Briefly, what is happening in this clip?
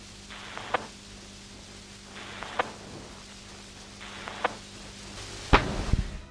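Cinematic sound-design effects over a bed of static hiss and a faint steady hum.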